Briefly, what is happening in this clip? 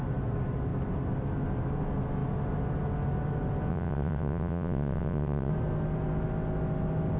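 Toyota GR Yaris's turbocharged three-cylinder engine pulling hard under load, its pitch climbing slowly.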